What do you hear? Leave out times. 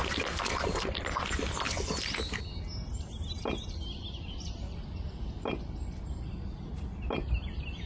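Small trowel scraping and tapping as it spreads wet mortar over miniature bricks.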